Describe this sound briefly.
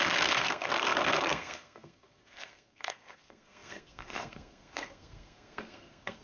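Wool being carded with a pair of wooden hand carders.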